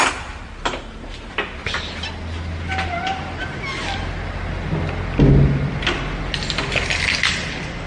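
Handling noise and footsteps from a person walking with a handheld camera: scattered clicks and knocks over a low steady hum, with one heavier thump about five seconds in.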